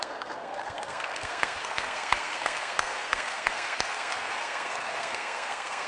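Audience applauding: many hands clapping in a steady patter, with a few sharper single claps standing out.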